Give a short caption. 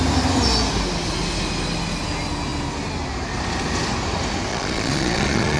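Double-decker bus engine running as the bus pulls away and drives off down the street.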